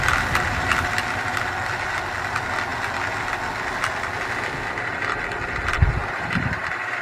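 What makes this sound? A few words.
bubble machine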